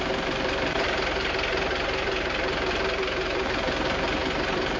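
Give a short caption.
Truck-mounted crane's engine running steadily, with a high, even whine over it while it holds a hanging ship's propeller.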